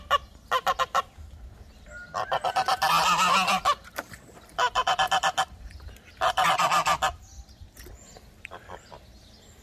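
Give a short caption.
A bird honking over and over.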